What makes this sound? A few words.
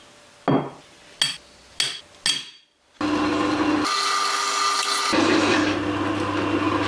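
power tools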